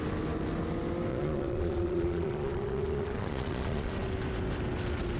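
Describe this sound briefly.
A vehicle's engine running hard under load, its pitch climbing and falling over and over as it speeds up and slows down, with a steady noise bed underneath.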